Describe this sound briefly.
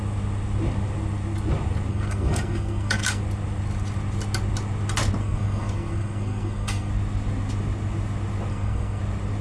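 A steady low hum runs under scattered light clicks and taps as a small screwdriver and a laptop cooling fan are handled and fitted onto a laptop motherboard.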